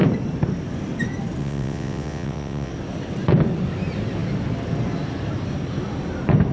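Distant aerial firework shells bursting: three booms about three seconds apart, over steady background noise.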